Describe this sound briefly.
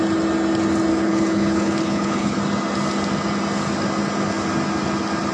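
Metal lathe running steadily with a tool cutting inside the bore of a large turned die piece: a steady machine hum under the even hiss of the cut.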